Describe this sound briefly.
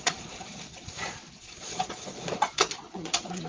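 Several cats eating wet food from a plastic bag.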